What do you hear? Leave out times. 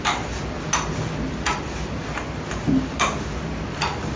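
Light, irregular clicks and taps of small engine parts and tools being handled on a workbench, over a faint steady low hum.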